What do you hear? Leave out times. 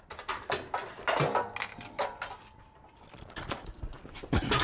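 Scraping, rubbing and knocking of a Kenmore top-load washer's plastic outer tub as it is worked loose and tilted up off its metal base.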